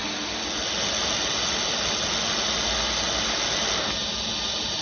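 TIG welding arc running a bead on steel plate at about 130 amps: a steady hiss that thins about four seconds in.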